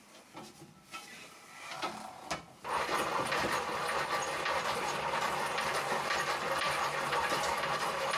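Homemade aluminium mini lathe driven through a leather belt from a cast-iron Singer treadle base. After a few quiet handling sounds, the spindle and treadle mechanism start running about two and a half seconds in, with a steady rattling hum and a click every half second or so.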